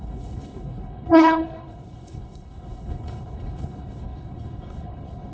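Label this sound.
train horn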